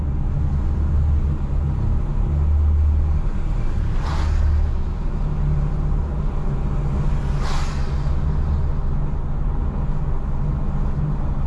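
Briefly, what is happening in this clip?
Car driving on a wet road, heard from inside the cabin: a steady low engine and tyre rumble.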